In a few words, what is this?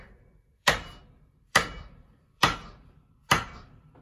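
axe handle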